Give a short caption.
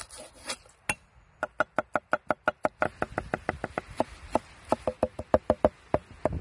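Cleaver chopping garlic on a wooden board.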